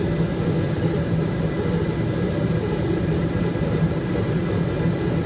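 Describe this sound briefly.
Steady in-cabin noise of a Boeing 777-200ER in flight: a constant low rush of airflow and engine drone from its GE90 turbofans, heard from a window seat by the engine during the approach.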